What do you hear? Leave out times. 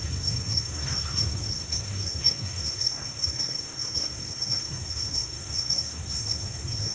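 Insects, crickets among them, trilling steadily with a fast, even pulse of high chirps.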